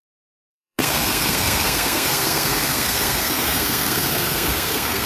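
Silence, then about a second in a steady rush of shallow creek water flowing over low rock ledges starts abruptly.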